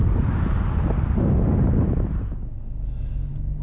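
Strong wind blowing across the microphone with a low rumble beneath it. About two and a half seconds in it gives way suddenly to the steady low hum of a van's engine running, heard from inside the cabin.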